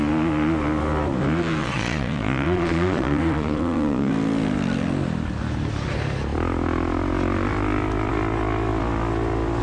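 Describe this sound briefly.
Motocross dirt bike engine revving hard and easing off again and again as the rider works the throttle and gears around the track.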